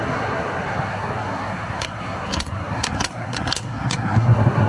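Steady whirring blow of an electric heat gun shrinking heat-shrink tubing over a crimped wire connector. Several small sharp clicks come in the middle, from the connector and wire being handled.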